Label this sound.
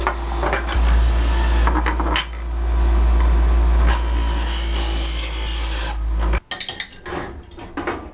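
juicer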